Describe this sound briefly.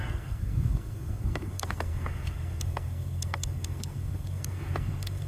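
Rumbling wind and handling noise on a handheld camera's microphone, with many small clicks and knocks.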